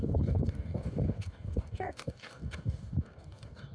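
Footsteps on an asphalt path as a person and a leashed dog walk along, a string of irregular steps that are loudest in the first second and fade out after about three seconds.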